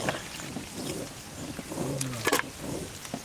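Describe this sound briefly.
Hands squeezing and kneading soaked tamarind pulp in a steel pot of water: irregular wet squelching and sloshing with small splashes.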